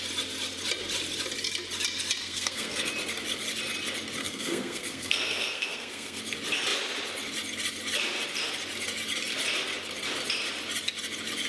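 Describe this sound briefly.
Wire whisk beating rapidly against the sides of a stainless steel mixing bowl, a fast clatter of strokes as oil is whisked into mustard to emulsify a vinaigrette.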